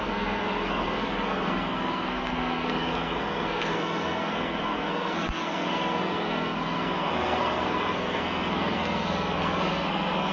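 A steady mechanical hum, like an engine idling, with one sharp click about halfway through.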